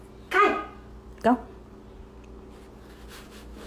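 Dog barking twice: one call about half a second in that drops in pitch, then a short, sharp bark about one and a half seconds in.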